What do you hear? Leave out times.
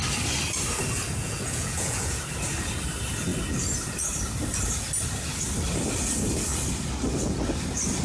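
Train of covered hopper wagons rolling past close by: a steady low rumble of wheels on rail.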